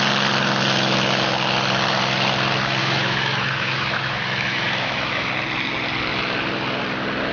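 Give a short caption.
P-51D Mustang's Packard-built Merlin V12 engine and propeller making a flypast.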